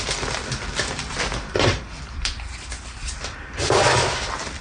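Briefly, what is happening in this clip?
Reformed gym chalk crunched and crumbled by hand: irregular dry crunching and crackling as fingers press and rub through chalk crumbs and powder.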